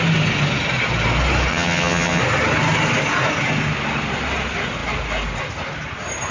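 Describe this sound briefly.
Iveco fire truck's diesel engine idling with a steady low rumble.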